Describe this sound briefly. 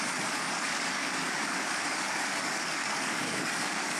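Steady noise of a tracked mobile rock crusher and two Cat hydraulic excavators working shot rock.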